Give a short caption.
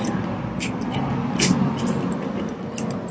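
Small metal push buttons of a 10-button push-button combination padlock clicking as they are pressed in and let back up, about a dozen light clicks at uneven intervals, with gloved fingers rubbing on the lock. The buttons are being tested one by one to feel which belong down; button one seems to want to be in the up position.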